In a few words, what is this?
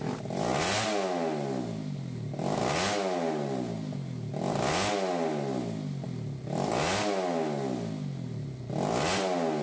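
motorcycle engine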